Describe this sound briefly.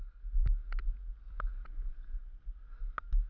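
Camera movement noise: a low rumble with sharp knocks and snaps at uneven intervals, about five in all, as the wearer moves through the forest.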